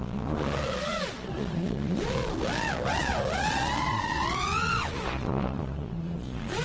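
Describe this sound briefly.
GEPRC Mark5 FPV quadcopter's brushless motors and propellers whining, the pitch rising and falling with throttle through fast turns and climbs.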